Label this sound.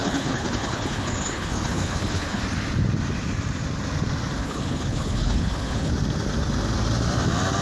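scooter engine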